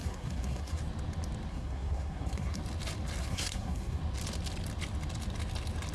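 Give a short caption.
Clear plastic zip bag crinkling and rustling as a small drone motor is unpacked from it.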